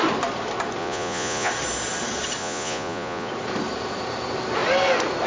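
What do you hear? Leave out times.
Fanuc industrial robot arms at work in an assembly cell: servo motors whining up and down in pitch with each arm move, over a steady hum of running machinery.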